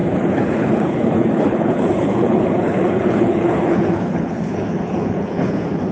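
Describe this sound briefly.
Metro escalator running: a steady mechanical rumble and hum from the moving steps and drive.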